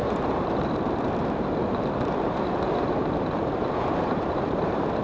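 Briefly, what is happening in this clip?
Steady wind rush buffeting the camera microphone at speed on a fast downhill descent, an even roar that holds constant throughout.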